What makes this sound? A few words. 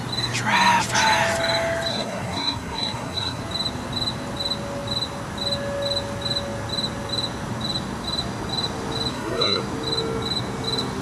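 cricket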